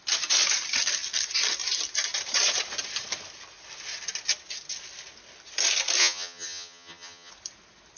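Crumpled sheet of aluminium foil crinkling as it is handled, in a dense crackle for a few seconds, then a short second burst of crinkling, with fainter rustles between.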